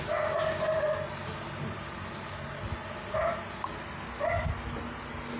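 Three short pitched animal calls, the first the longest, over a low steady hum.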